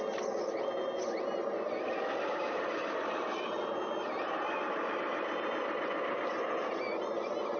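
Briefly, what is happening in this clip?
Radio-controlled wheel loader and Volvo A40G articulated dump truck models working.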